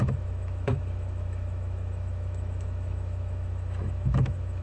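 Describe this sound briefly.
A steady low electrical hum on the recording.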